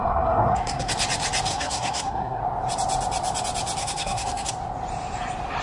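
A small wooden block being hand-sanded on sandpaper: two runs of quick back-and-forth scratching strokes, each about a second and a half long, then a few softer strokes. A steady hum runs underneath.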